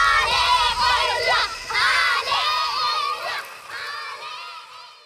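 A group of children shouting and cheering excitedly, many high voices overlapping, fading out over the last couple of seconds.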